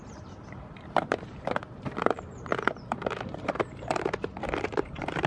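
Goat hooves clattering and knocking irregularly on a hard surface, a quick uneven run of sharp knocks for a few seconds.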